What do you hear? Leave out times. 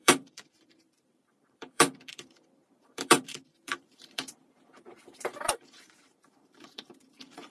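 Wooden mallet striking a hole punch through thick vegetable-tanned leather.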